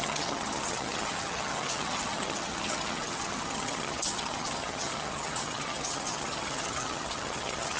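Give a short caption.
Heavy monsoon rain falling steadily on trees, grass and floodwater, a constant hiss with scattered sharp taps of nearby drops.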